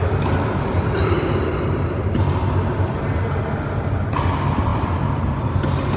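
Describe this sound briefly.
Steady low hum of a large indoor sports hall, with a few scattered knocks of tennis balls being bounced and struck.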